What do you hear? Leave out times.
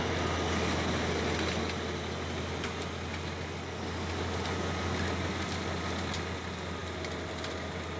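Heavy diesel machinery running steadily.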